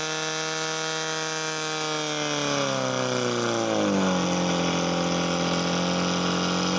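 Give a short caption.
Portable firesport pump engine running hard at a steady high note.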